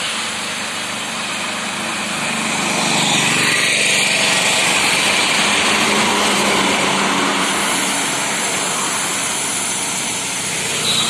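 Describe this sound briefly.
Highway traffic passing: lorries, cars and motorbikes going by in swells, with several short horn toots.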